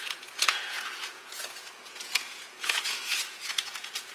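Hands rustling a clear plastic binder pocket and paper banknotes: irregular crinkling and rustling with a few sharper crackles scattered through it.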